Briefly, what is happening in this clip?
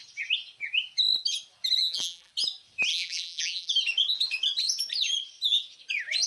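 Black-breasted oriental magpie-robin (kacer dada hitam) singing without pause: a fast, varied run of whistles, chirps and trills.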